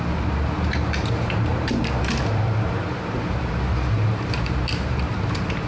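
Scattered light clicks and taps of a plastic-and-metal RC buggy chassis and a hex driver being handled on a work mat, over a low steady hum.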